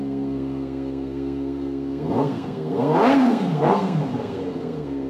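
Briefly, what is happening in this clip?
2014 Kawasaki Ninja ZX-6R's 636 cc inline-four, through a Two Brothers aftermarket exhaust, just started and idling steadily.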